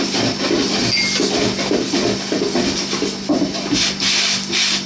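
Thin wooden rolling pin rolling out flatbread dough on a round wooden board: soft, irregular knocking and rumbling strokes, with a few brief swishes about four seconds in as floury hands brush the dough and flour.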